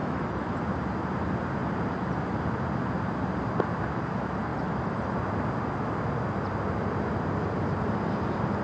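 Single sharp click of a putter striking a golf ball on a short tap-in putt, about three and a half seconds in, over a steady low rumble of background noise.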